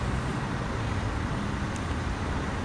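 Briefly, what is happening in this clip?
Steady rumble and hiss of road traffic, with no distinct events standing out.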